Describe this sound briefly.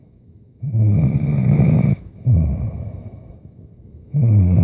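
A woman snoring in her sleep.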